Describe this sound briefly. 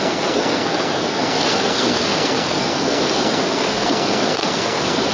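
Swollen Mississippi River floodwater rushing and churning past the roadway, a steady, even rushing noise.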